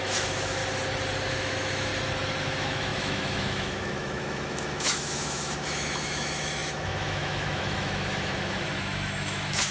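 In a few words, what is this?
packing machine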